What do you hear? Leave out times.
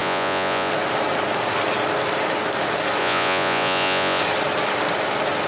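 Shredded-potato cakes sizzling in oil on a flat metal griddle tray, a steady hiss, with a few light clicks of a metal spatula and knife against the pan.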